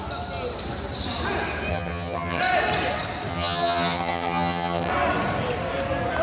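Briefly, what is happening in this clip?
Basketball game sounds: spectators' voices throughout, with the ball bouncing on the hardwood court.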